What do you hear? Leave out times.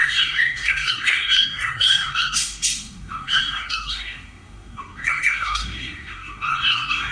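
Yellow budgerigar chattering.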